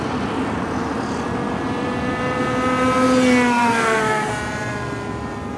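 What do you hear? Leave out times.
Engine of a Thunder Tiger Champion-30L radio-controlled model airplane buzzing in flight.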